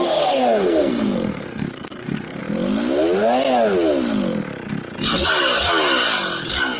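Stihl 034 two-stroke chainsaw revving up and down again and again as it blocks out a log. Harsher cutting noise joins in for the last few seconds.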